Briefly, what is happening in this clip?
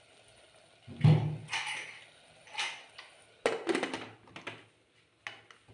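A plastic spatula stirring thick chicken curry in an aluminium pressure cooker, scraping and tapping against the pot over a faint sizzle.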